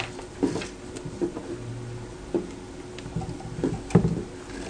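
A parrot pecking and chewing at a cardboard toilet-roll toy: irregular taps, clicks and scrapes, a few of them sharper, about half a second, one second and four seconds in.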